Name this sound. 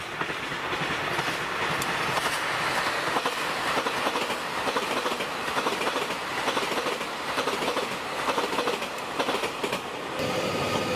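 train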